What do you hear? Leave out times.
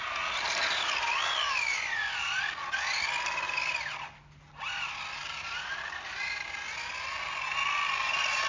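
Whine of a 1/10-scale electric RC car's motor and drivetrain, its pitch rising and falling as the throttle changes.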